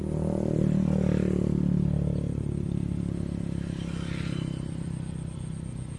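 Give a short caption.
Low, steady rumble of road traffic, with one motor vehicle passing close by.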